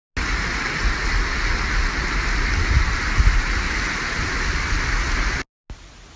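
Steady outdoor rushing hiss, brightest in the upper-middle range, with low wind rumble on the microphone that swells around the middle. It starts and stops abruptly at clip cuts.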